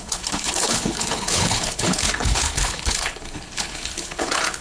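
Footsteps and shuffling as people walk away across the floor: a run of irregular knocks and clicks, loudest about one and a half to two and a half seconds in.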